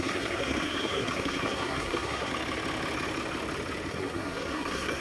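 Tractor diesel engines running steadily at idle, a low even drone.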